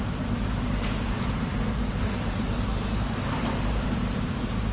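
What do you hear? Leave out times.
Steady low engine rumble, unchanging throughout, with a haze of background noise above it.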